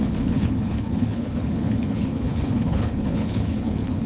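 Steady low rumble of a van's engine, heard from inside the van's rear compartment.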